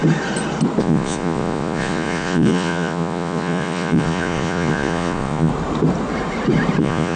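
Small waves slapping against a plastic kayak hull in irregular low thumps, about one or two a second, over a steady rush of wind on the microphone.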